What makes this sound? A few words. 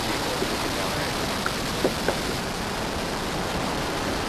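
rocket engine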